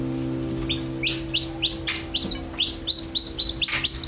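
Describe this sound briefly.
Newly hatched chicks peeping.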